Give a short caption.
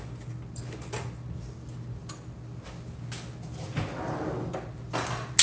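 Metal serving utensils clinking and scraping against a metal baking tray and a ceramic plate as baked spaghetti squash is scooped out and served, with scattered sharp clinks.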